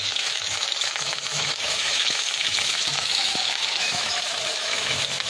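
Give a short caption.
Chopped onions frying in hot mustard oil in a metal kadai with a steady sizzling hiss, stirred with a metal spatula.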